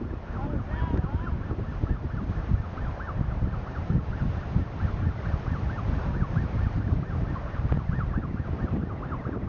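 Wind buffeting the microphone: a heavy, gusty rumble. Over it runs a fast, steady series of short high chirps, several a second.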